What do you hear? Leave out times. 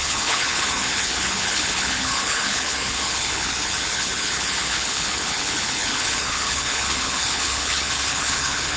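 A CRT cutting machine's cutting head running against the glass of a CRT picture tube as the tube turns on its turntable: a loud, steady, high-pitched cutting noise over a low motor hum.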